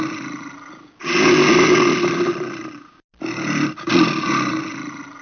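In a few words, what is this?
animal call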